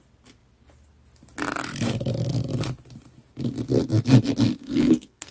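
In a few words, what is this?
diamond painting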